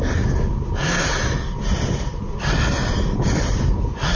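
A man breathing hard and loudly while walking up steep stone steps, gasping in and out about every second and a half. He is out of breath from the exertion of a steep 300-metre climb.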